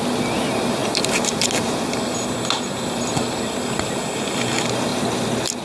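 Camera handling noise during a zoom: a quick flurry of small clicks about half a second in, then three single sharp clicks about a second and a half apart, over a steady faint hiss.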